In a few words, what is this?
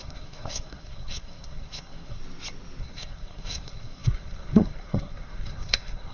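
knife peeling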